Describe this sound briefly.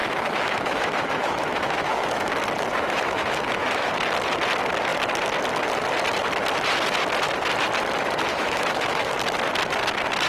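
Wind noise from the rush of air over a camera microphone on a road bike descending at speed.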